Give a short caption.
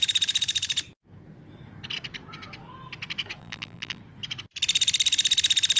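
Caladi, a small Indonesian woodpecker, calling in full voice.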